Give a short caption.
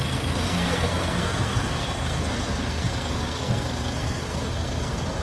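Busy city street ambience: road traffic running steadily with a low engine rumble, and people's voices nearby.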